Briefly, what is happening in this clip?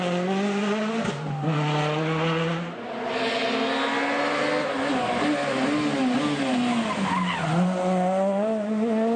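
Rally cars driven flat out on a tarmac stage, one after another: engines revving up hard and dropping back through gear changes and braking, with tyre squeal. The engine note climbs and falls over and over, broken by sudden cuts from one car to the next.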